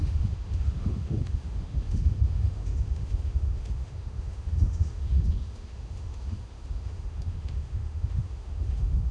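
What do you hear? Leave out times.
Wind buffeting a phone's microphone.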